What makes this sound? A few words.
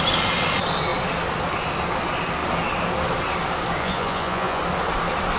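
bird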